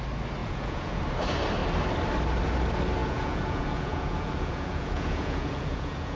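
Low, steady rumbling drone that swells into a rushing whoosh about a second in, then slowly eases back.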